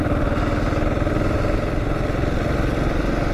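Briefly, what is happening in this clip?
2009 Kawasaki KLR650's single-cylinder engine running steadily while the motorcycle rides along.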